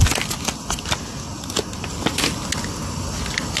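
Foil ration pouch being torn open and crinkled as the fig bars are taken out: scattered faint crackles and ticks, with a soft thump right at the start.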